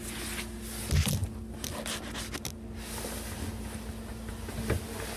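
Handling knocks as a camera is set down inside a sink cabinet: one sharp, loud thud about half a second in, a few light knocks, and a softer thud near the end, over a faint steady hum.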